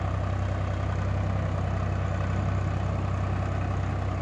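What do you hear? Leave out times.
Truck engine idling with a steady, evenly pulsing low throb.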